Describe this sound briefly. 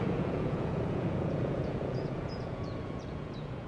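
Steady outdoor background rumble with a low hum, slowly fading.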